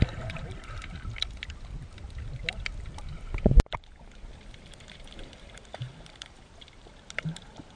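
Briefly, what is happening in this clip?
Underwater sound picked up by a snorkeller's camera: a dense crackle of small clicks over a low water rumble.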